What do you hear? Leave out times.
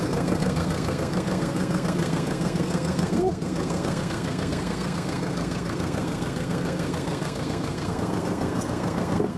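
Ford 861 Diesel tractor's freshly rebuilt four-cylinder diesel engine being started.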